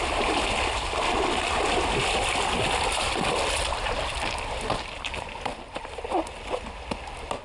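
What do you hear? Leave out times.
Running river water.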